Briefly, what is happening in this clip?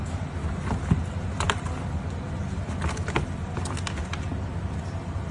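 Scattered light clicks and taps, irregular and keyboard-like, from crickets hopping and landing on a plastic tub floor.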